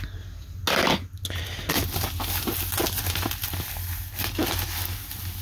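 Plastic shrink wrap being torn and peeled off a vinyl record jacket by hand, crinkling. A loud rip comes about half a second in, a sharp crack follows, then steady crackling as the wrap is pulled away.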